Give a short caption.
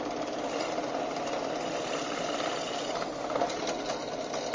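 Drill press running, its spiral bit boring into a wooden block, with a steady motor hum and a few sharp clicks late on.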